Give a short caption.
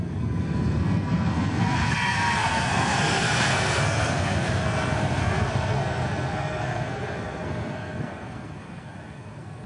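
Boeing 787-9 Dreamliner's GEnx-1B turbofans at takeoff thrust as the airliner lifts off and passes close by. The jet noise swells, the engines' whine drops in pitch as it goes past, and the sound fades as it climbs away.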